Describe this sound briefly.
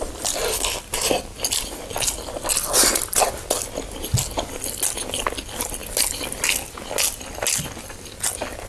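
Close-up, wet chewing and crunching of a person eating by hand: mouthfuls of basmati rice with mutton keema and liver curry, and bites of raw cucumber, with many short mouth clicks.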